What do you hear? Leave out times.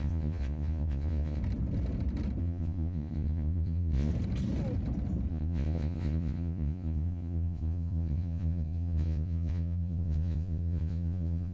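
Car driving, heard from inside the cabin: a steady low rumble of engine and tyre noise, with a few brief bumps along the way.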